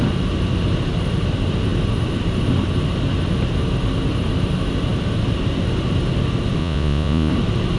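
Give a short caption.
Seaplane's engine and propeller running steadily in cruise flight, a loud, even drone heard from inside the cabin.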